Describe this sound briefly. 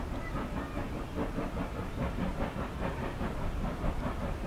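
Austerity 0-6-0 saddle-tank steam locomotive heard at a distance, chuffing in a steady rhythm as it works a train up a steep gradient. Wind buffets the microphone throughout.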